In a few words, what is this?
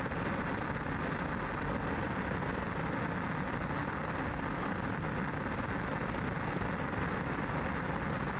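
vehicle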